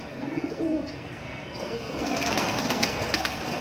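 Domestic pigeons cooing in low, rolling calls, with a few light clicks in the second half.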